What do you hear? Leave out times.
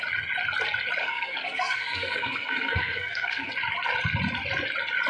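Pork humba simmering in a pot: thick, dark sauce bubbling and popping steadily with many small crackles.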